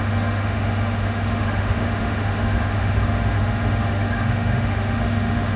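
Fire engine idling, a steady low engine hum.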